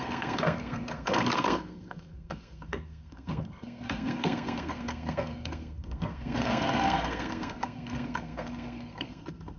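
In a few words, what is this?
sewing machine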